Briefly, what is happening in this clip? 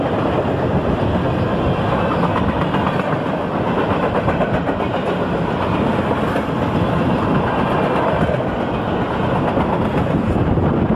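Double-stack intermodal freight train rolling past at steady speed, its railcar wheels clattering over the rail.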